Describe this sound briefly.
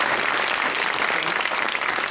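Audience applauding.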